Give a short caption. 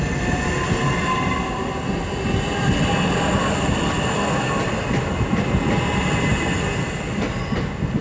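Southeastern electric multiple unit running out along the platform.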